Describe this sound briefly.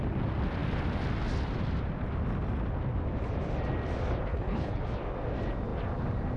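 Wind buffeting the camera microphone while skiing fast downhill at about 65–70 km/h, mixed with the skis running over packed snow.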